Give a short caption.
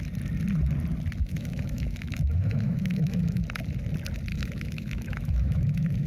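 Underwater sound from a camera held below the surface: a low, muffled rumble of water moving around it, with faint scattered clicks and crackles throughout.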